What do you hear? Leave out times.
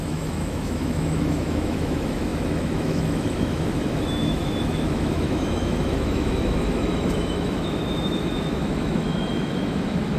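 Rail vehicles moving through underground stations: a steady low rumble with a humming drone, a light-rail tram and a metro train.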